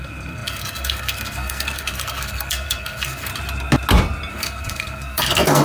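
Wire whisk and bowls clinking and tapping on a kitchen counter in scattered clicks. There is a single loud thunk about three and a half seconds in, then a burst of clattering near the end as the whisk is lifted out of the bowl and set down.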